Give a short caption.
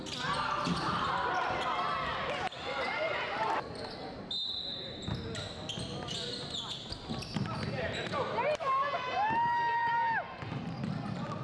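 Live audio of a basketball game in a gym: the ball bouncing on the hardwood court under the shouts and calls of spectators and players, with a reverberant hall sound.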